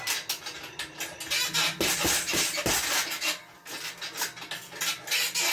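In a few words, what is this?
heavy bag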